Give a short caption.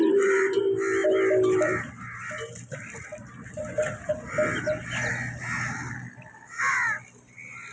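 Dromedary camels calling.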